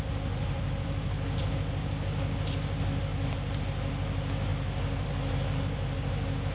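Ford AU II LTD's Windsor 5.0 V8 idling steadily through Hurricane extractors, 200-cell cats and a Redback 2.5-inch single exhaust, with an even, unchanging note.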